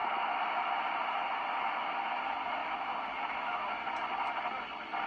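Steady FM static hiss from a Yaesu FT-847 transceiver's speaker, tuned to an amateur FM satellite downlink on 2 m between transmissions.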